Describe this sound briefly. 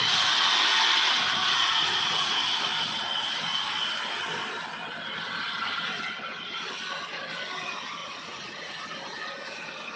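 Vertical band sawmill running, its blade cutting through a large wooden log.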